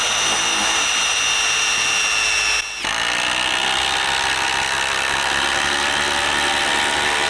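Milwaukee M18 Fuel Gen 3 brushless impact driver hammering a 4-inch lag bolt into a wooden block, running steadily under load with a high whine. It breaks off briefly about two and a half seconds in, then carries on with its whine a little lower.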